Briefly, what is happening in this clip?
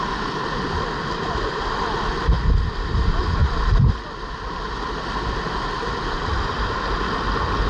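River rapid.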